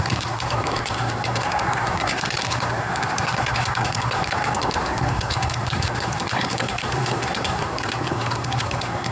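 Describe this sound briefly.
Blue plastic flag on a stick flapping and crackling as it is waved about, with irregular sharp snaps that come in clusters.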